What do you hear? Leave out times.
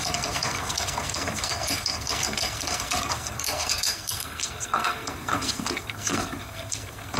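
Hand socket ratchet clicking in quick runs as lug nuts are loosened and spun off a car's rear wheel, with light metallic clinks of the socket on the nuts.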